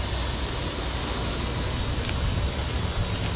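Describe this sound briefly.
Steady outdoor summer ambience: a continuous high-pitched insect drone over a low rumble.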